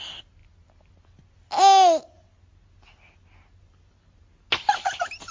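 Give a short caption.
A baby laughing in bursts.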